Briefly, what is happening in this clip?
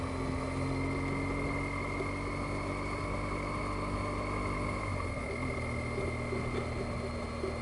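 Motorcycle engine running under way, with a steady drone and wind rush heard from a helmet-mounted camera.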